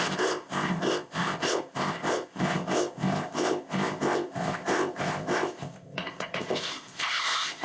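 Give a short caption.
A handsaw cutting a pine board in rapid, even back-and-forth strokes.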